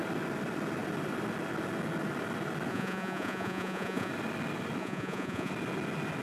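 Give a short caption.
Helicopter engine and rotors heard from inside the cabin: a loud, steady drone with a constant whine over the rumble.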